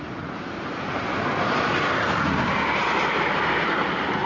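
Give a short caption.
Komatsu PC210LC hydraulic excavator working: its diesel engine runs with a steady hum as it empties its bucket and swings back.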